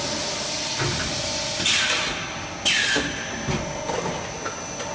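HDPE extrusion blow moulding machine running with a steady hum. Two short, sharp hisses of compressed air come about two and three seconds in, the second trailing off. A few light knocks sound as the mould clamps move.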